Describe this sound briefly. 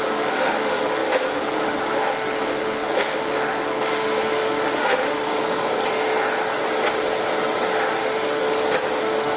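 Landis surface grinder running: a steady spindle hum with the hiss of the grinding wheel passing over camel-back straight-edge castings on a light one-thousandth finishing pass.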